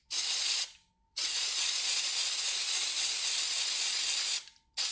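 Aerosol spray-paint can hissing in three bursts: a short spray, a long one of about three seconds, then another short one near the end.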